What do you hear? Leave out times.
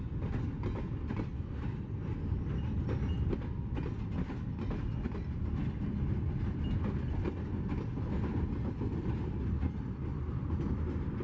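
A long string of empty steel mineral hopper wagons rolling past close by: a steady rumble from the wheels, with rapid clicking and clatter as they cross the rail joints.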